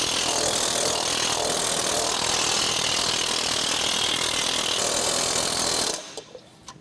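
Pneumatic planishing hammer (air hammer) running, its rapid blows on a sheet-metal bowl blending into one steady loud hammering that stops abruptly about five and a half seconds in. It is planishing the panel, smoothing out the imperfections left by shrinking on the power hammer.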